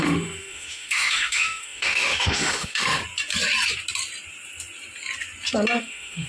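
Metal ladle scraping and knocking against the inside of an aluminium pressure cooker while chickpea curry (chana masala) is stirred, in short irregular clatters, with the cooker's lid clanking as it is handled near the start.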